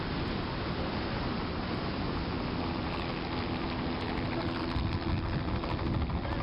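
Big ocean waves breaking and whitewater churning: a loud, steady rush of surf, heavy in the low end.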